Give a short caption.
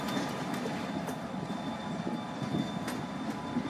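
Short freight train hauled by two EMD SD40-2 diesel locomotives rolling past: a steady rumble with scattered clicks of wheels over the rails and a thin, high, steady squeal.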